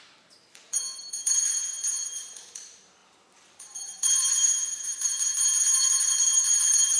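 A bell ringing with a rapid rattling strike, in two rings of about two and three seconds: a school bell sounding.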